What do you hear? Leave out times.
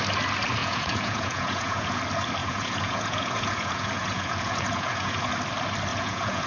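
Water pouring from a spout between the rocks into a garden pond: a steady, faint trickle and splash.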